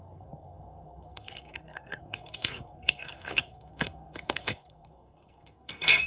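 Glossy slime being pulled from a plastic mold and squeezed in the hand: a run of sticky crackles and pops starting about a second in, then one louder pop near the end.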